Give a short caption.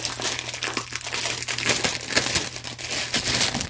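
Clear plastic packaging on a rolled diamond painting canvas crinkling as it is handled.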